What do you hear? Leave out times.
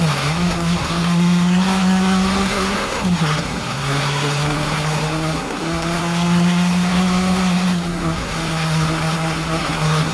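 VW Corrado's 1.8-litre turbocharged four-cylinder engine heard from inside the cabin at racing pace, its pitch climbing through the revs and dropping back at each gear change.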